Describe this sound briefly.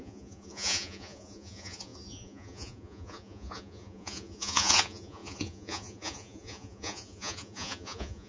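Close-up eating sounds: crisp papad crunching and being chewed.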